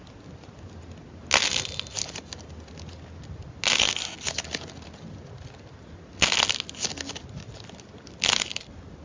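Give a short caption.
Hand-played slime sounds in three parts.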